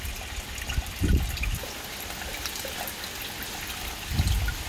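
Rain falling in a garden: a light patter of drops on wet stones and pond water, with water trickling. Two short low rumbles break in, the louder about a second in and another near the end.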